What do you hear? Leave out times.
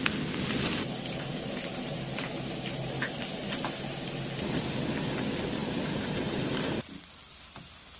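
Pike conger eel fillets and whole shrimp sizzling as they grill on a hot cast griddle pan over a portable gas burner.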